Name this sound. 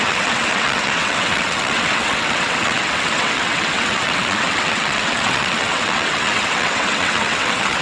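stream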